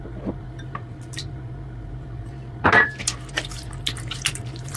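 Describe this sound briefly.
Silicone spatula stirring quark and raw eggs in a plastic mixing bowl: soft, wet scraping and squishing with many small clicks.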